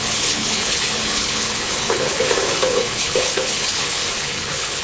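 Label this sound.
frying food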